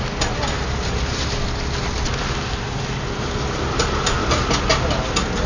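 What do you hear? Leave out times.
Market food-stall ambience.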